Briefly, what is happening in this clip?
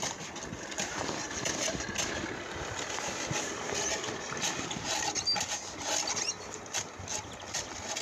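The toy backhoe digger on a John Deere pedal tractor is being worked in snow.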